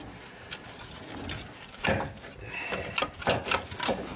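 Metal knocking and clicking as a loose engine mount is wrestled against the surrounding metal while being worked free: one loud knock about two seconds in, then a run of smaller knocks and clicks.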